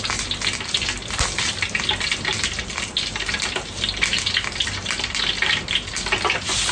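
Hand-ground chili-spice paste (bumbu ulek) frying in hot oil in a wok: a dense sizzling crackle, a little louder near the end.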